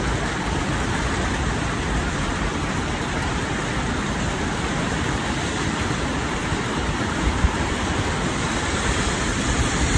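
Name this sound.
rain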